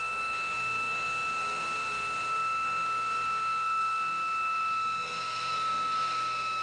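A ReGenX generator prototype spinning at speed, giving a steady high-pitched whine. About five seconds in, the whine picks up extra higher overtones.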